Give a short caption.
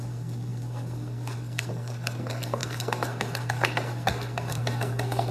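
Rapid, irregular clicking and tapping of a utensil against a bowl as cornbread batter is stirred.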